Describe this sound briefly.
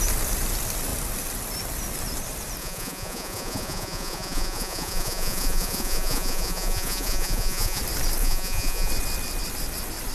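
Outdoor ambience: a steady hiss and low hum, with bird calls and long runs of rapid, high chirping trills.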